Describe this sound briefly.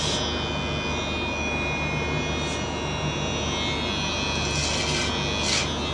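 Cordless electric hair clipper running with a steady buzz while cutting hair at the back of the head, with a few short hissy bursts.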